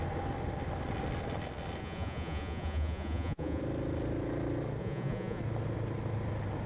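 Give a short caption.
Kawasaki KLR650's single-cylinder four-stroke engine running steadily as the motorcycle rides along, its note shifting several times.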